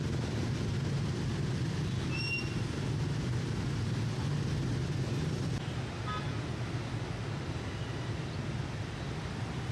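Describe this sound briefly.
Traffic noise from a heavily jammed city street packed with motorbikes, cars and buses: a steady low drone of engines, with a few short horn toots.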